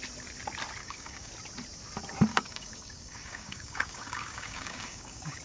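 Water sloshing and splashing as hands and a plastic basket scoop through a shallow muddy pool, with dribbling and trickling water. The sharpest splashes come in a quick pair about two seconds in and once more about three and a half seconds in, over a steady high hiss.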